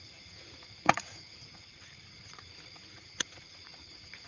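Two sharp clicks, a loud one about a second in and a softer one past three seconds, over a faint steady high-pitched background hiss.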